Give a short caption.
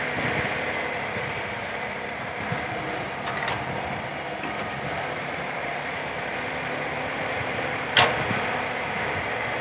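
Komatsu PC120-5 excavator's diesel engine running steadily while the machine works its arm and bucket.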